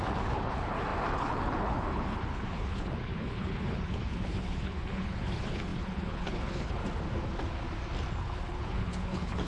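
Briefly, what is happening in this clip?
Steady wind rumble buffeting the microphone of a camera riding on a moving bicycle.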